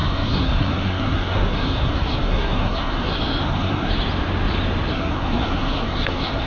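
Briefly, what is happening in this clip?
Steady outdoor background noise.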